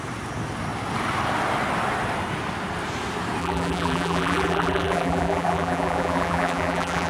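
Steady traffic noise from cars passing on a busy road, growing louder about a second in.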